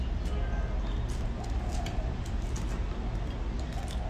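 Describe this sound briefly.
Scattered small snaps and crackles of lychee shells being peeled by hand, over a low steady hum.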